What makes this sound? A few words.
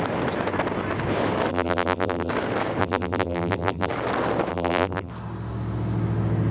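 car engine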